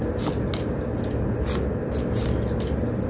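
Tarot cards being leafed through by hand, their edges sliding and flicking against each other in short, irregular swishes and clicks over a steady low room hum.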